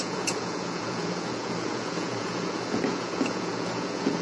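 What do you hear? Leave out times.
Steady fan-like background hum, with a few light clicks and squishes from fingers mixing biryani rice on a banana leaf.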